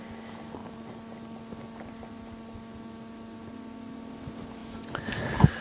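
Steady low electrical hum, with a single soft thump about five and a half seconds in.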